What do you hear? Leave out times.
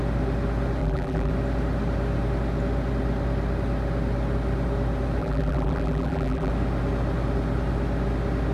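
Komatsu D68ESS crawler bulldozer's diesel engine running steadily at one pitch as the dozer works the new road.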